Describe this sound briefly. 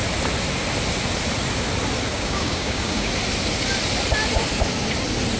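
Steady rush of a fast mountain stream and nearby waterfall, a constant full roar of water.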